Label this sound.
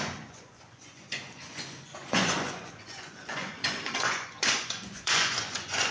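footsteps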